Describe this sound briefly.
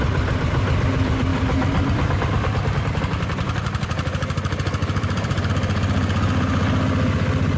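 Small vintage tractor engine running steadily under load while it pulls a single-furrow plow, with an even, fast beat of firing strokes.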